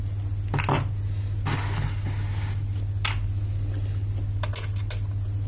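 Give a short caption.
Small screwdriver clicking and scraping on the screws of a Dell Latitude E6320 laptop's plastic base cover as they are undone, giving scattered sharp clicks and taps, some in quick clusters. A steady low hum sits underneath.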